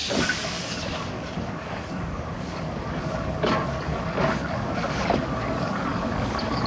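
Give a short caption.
Isle of Man Railway narrow-gauge steam tank locomotives.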